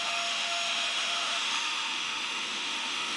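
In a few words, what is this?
sawmill saw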